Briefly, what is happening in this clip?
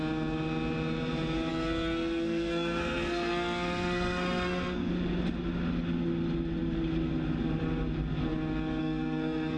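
Race car engine heard from inside the cockpit, running hard at high revs.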